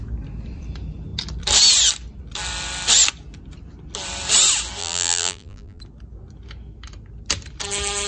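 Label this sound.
cordless drill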